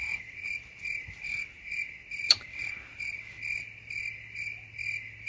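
A cricket chirping in a steady rhythm, about two and a half short high chirps a second, with one sharp click about two and a half seconds in.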